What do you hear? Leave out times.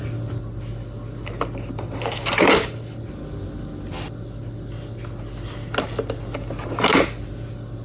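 Plastic ink cartridges clicking and scraping as they are pulled out of the ink bay of a Brother MFC-440CN printer. There are three distinct clacks.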